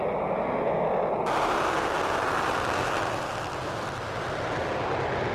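Military jet engines running on reheat (afterburner), a rough, crackling roar. It starts muffled, then about one and a half seconds in a much louder, harsher close roar cuts in, apparently the Panavia Tornado's twin engines in full afterburner, and fades over the next few seconds.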